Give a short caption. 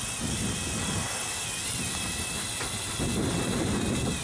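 Electric motors and gear trains of a LEGO Technic motorized bulldozer whining as it drives on its tracks through snow, the high whine wavering slightly in pitch.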